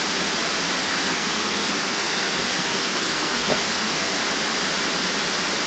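Steady low hiss of the recording's background noise, with one faint short tick a little past the middle.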